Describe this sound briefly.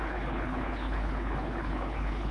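A diesel-hauled freight train passing.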